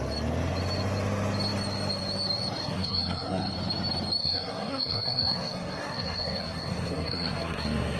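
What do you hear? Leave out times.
Caterpillar D6R XL bulldozer's diesel engine running steadily under load while it pushes soil and stumps.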